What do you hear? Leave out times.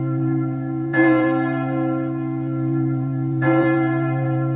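Church tower bells ringing.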